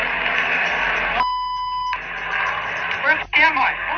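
A steady, high censor bleep about one and a half seconds in, lasting under a second, with the original audio cut out beneath it; around it, noisy body-camera audio with a man's voice near the end.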